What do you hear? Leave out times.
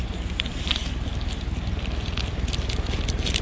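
Prairie dogs chewing and tearing kale and carrot: a quick, irregular run of small crunches and clicks over a steady low rumble.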